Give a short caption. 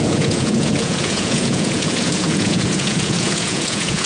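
Steady heavy rain pattering on a concrete pad and wet ground, with thunder rumbling low underneath.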